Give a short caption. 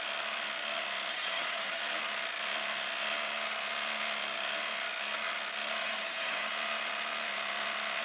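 Harrington-Seaberg fire alarm box's spring-driven clockwork running: a steady, fairly loud mechanical whirring as the brass gear train turns, with no break or change in pace.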